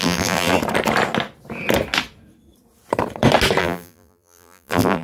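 Toy train's removable blocks knocking and clattering as they are pulled apart and handled right next to the microphone. The sound comes in several short bursts of rattling knocks with pauses between them.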